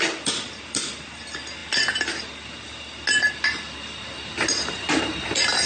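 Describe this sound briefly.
Hammer striking freshly cast cast-iron cylinder sleeves to knock off their runners and gates.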